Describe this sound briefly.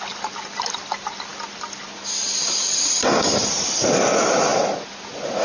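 A few light clicks and knocks of camp cookware.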